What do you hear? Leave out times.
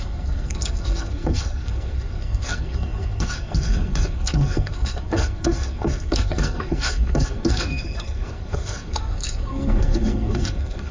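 Eating rice by hand from a steel plate: chewing and lip smacks close to the microphone, with fingers pressing and scraping rice on the metal plate, a run of irregular small clicks and smacks.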